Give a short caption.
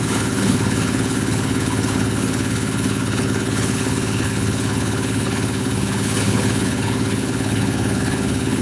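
Small stationary engine running steadily at constant speed, driving a grass chopper (chaff cutter) as grass is fed through it, with a few brief sharp crackles along the way.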